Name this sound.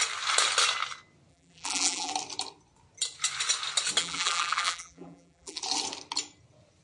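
peanuts pouring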